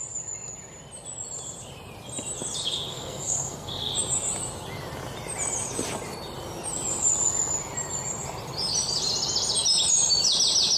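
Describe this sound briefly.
Birds chirping and singing outdoors: many short high calls and some fast trills, over a faint low rumble of background noise.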